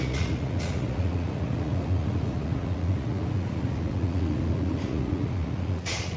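Steady low background rumble, with a few short sharp clicks just after the start and again near the end.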